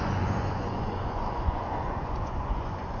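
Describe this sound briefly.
Steady rumble of a boat's engine mixed with a rush of wind and water, with a faint hum running through it.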